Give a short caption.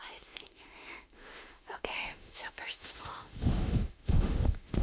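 Soft whispering close to a microphone.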